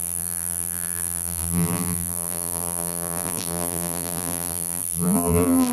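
Insects trilling steadily in the background. A short low growl comes about two seconds in, and a louder roar-like call rises and falls near the end.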